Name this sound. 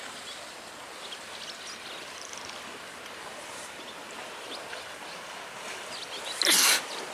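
surf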